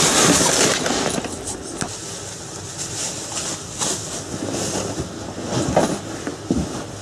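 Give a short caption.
Crackling and rustling as a piece of bread is broken off by hand, with scattered clicks.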